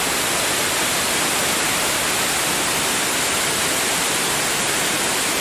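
A waterfall's steady rush of falling water, even and unbroken.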